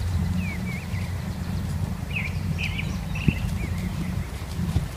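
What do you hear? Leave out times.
Friesian horse trotting under saddle on sand arena footing: quiet, steady hoofbeats. Birds chirp briefly now and then.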